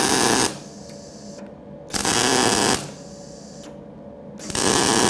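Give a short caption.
MIG welder laying three spot welds on steel sheet metal.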